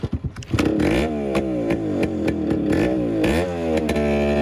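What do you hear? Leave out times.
Yamaha RX two-stroke single-cylinder motorcycle engine blasting through twin original silencers with the mufflers cut out, revved up and down over and over while standing.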